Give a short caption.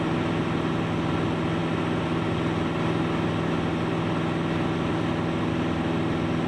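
Single-engine light aircraft's engine and propeller droning steadily in level cruise flight, heard from inside the cockpit. The pitch and level hold constant throughout.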